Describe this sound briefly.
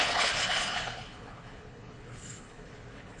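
A loaded barbell is dropped onto the lifting platform after a deadlift.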